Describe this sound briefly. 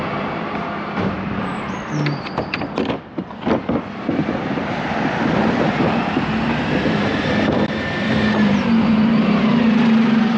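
Dennis Elite 6 refuse truck's diesel engine running as the truck drives slowly along, heard from beside it, with a steady hum.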